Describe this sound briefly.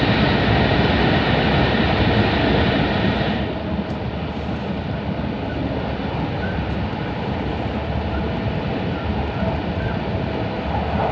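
Cabin running noise of an E5 series Shinkansen at speed.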